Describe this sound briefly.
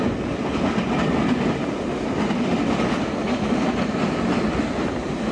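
Heritage steam train running through a tunnel, heard from inside a carriage at an open window: a loud, steady rumble of wheels on rails.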